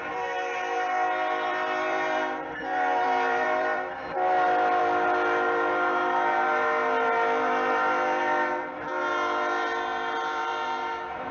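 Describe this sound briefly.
Freight locomotive's multi-tone air horn sounding in several long blasts with short breaks, the warning for a street crossing.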